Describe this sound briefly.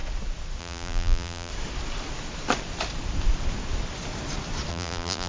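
Steady rushing hiss with low buffeting, typical of wind on the microphone, with a few short sharp clicks scattered through as a knife cuts through the stingray's flesh.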